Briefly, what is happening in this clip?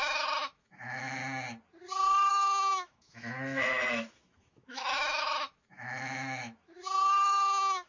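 Sheep bleating over and over.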